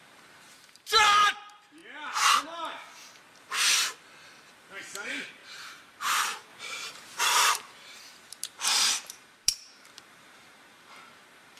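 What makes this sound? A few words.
breathing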